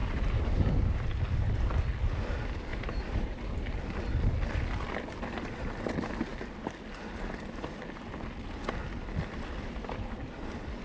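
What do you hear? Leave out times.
Wind buffeting the microphone during a fast descent on a rough trail, a heavy uneven rumble that swells and eases, with scattered small clicks and rattles.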